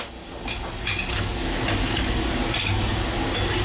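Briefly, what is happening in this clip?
Haas Mini Mill spindle whining down in pitch as it stops after the cut.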